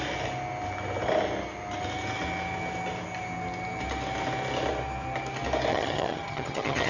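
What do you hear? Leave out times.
Electric hand mixer running steadily on its lowest speed, its beaters working flour into creamed butter to form a crumbly, breadcrumb-like mix.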